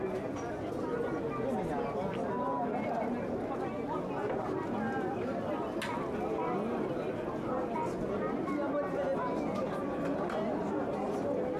Ganges, France - Market
The local market in Ganges. This is a very huge market, people come from far to stroll here.
6 May 2016